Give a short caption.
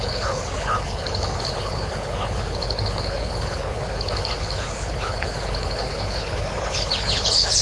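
Wild birds calling.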